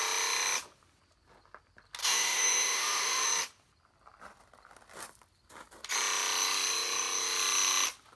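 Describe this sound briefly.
Graco Ultramax cordless handheld airless paint sprayer's pump buzzing in on-off bursts as the trigger is pulled and released.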